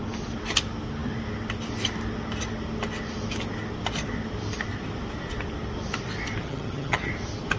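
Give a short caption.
Hoof paring knife cutting into a horse's hoof sole and frog: irregular sharp clicks and scrapes of the blade on horn, at a steady working pace.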